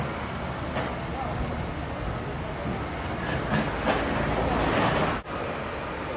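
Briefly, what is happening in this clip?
Steady outdoor noise of traffic and site machinery.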